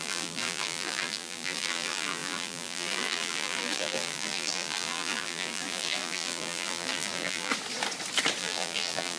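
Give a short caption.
Puppies playing and scrambling on spread-out newspaper: faint, continual crinkling and rustling of the paper with light patter and taps of small paws.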